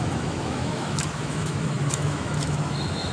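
Steady rumble of road traffic with a low engine hum, and a few light clicks about a second or two in.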